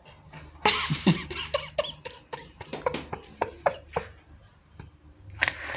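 Handling noise from the recording phone being picked up and moved: a burst of rustling about half a second in, then a string of sharp clicks and knocks, and another rustle near the end.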